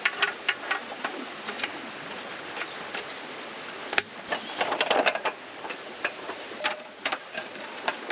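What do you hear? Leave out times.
Camping gear being handled during camp setup.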